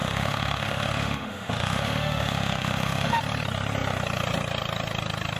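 Tractor engine running steadily with a low rumble, dipping briefly about one and a half seconds in.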